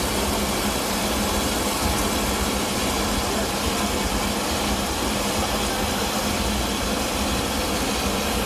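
Steam locomotive No. 1180 running with a steady hiss and low rumble, without distinct separate exhaust chuffs.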